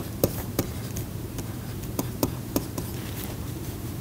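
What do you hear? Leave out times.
Stylus writing by hand on a tablet: faint, irregular taps and scratches as letters are formed, over a low steady hum.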